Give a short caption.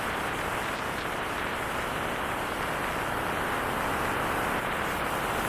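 Wind and road noise on a moving motorcycle.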